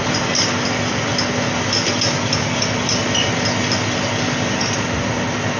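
Wire balloon whisk clinking and scraping against the sides of a stainless steel saucepan as sugar and water are stirred to dissolve the sugar for a syrup. The light clinks come at an irregular pace for about five seconds and then stop, over a steady hum.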